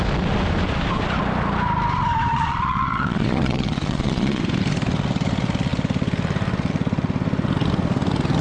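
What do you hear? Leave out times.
18 hp super kart's engine running hard at racing speed, heard from onboard, with tyres squealing several times through the corners.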